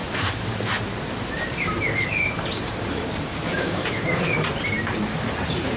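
Small birds chirping in two short runs of quick, sliding notes, with a couple of faint clicks early on over a low background hush.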